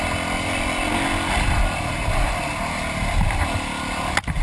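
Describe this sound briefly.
Dirt bike engine running hard under the rider, its pitch rising and falling as the throttle opens and closes through the trail. A few sharp knocks stand out.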